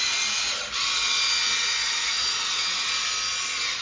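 Small electric gear motors of a Huina 1592 1:14-scale RC excavator whining steadily as they drive the boom and bucket, with a brief break about a second in when one motion stops and the next starts.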